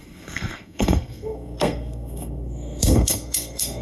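Gas stove burner's igniter clicking: two single clicks, then a quick run of about four clicks a second near the end, over the steady low rush of the lit burner flame under the frying pan.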